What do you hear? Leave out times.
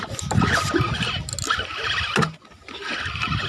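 Spinning reel being cranked to wind in a hooked fish, a steady whirring from its gears over a low, uneven rumble.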